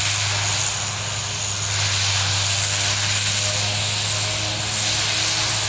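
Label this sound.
turboprop aircraft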